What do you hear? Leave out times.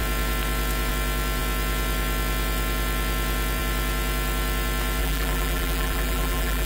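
Steady electrical mains hum with a constant hiss underneath, unchanging throughout: the background noise of the recording chain with nothing else sounding.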